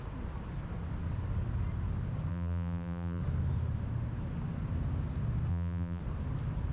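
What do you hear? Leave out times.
Street traffic.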